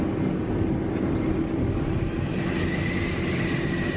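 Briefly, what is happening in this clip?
Mitsubishi Fighter truck's diesel engine running on the road, heard from inside the cab.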